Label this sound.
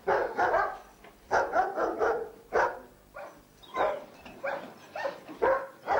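dog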